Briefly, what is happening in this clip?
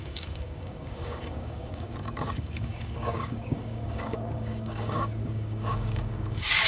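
Folding knife's steel blade shaving curls off a wooden stick to make a featherstick. First come many light scraping strokes.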